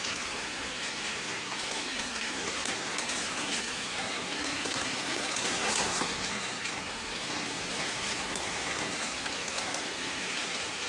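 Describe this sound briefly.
Rain falling steadily, an even hiss of drops on surfaces with scattered sharp single-drop ticks.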